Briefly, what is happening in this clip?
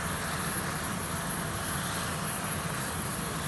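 Sikorsky S-61N helicopter running on the ground: a steady high turbine whine over the noise of its turning rotor.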